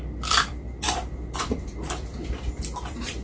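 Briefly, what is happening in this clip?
A spoon clicking and scraping in a soup bowl as food is stirred and scooped, about a dozen short, sharp clicks at irregular intervals, with soft eating sounds.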